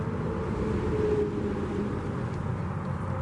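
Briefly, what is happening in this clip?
Road traffic on a highway: a steady low rumble of passing vehicles that grows slightly louder.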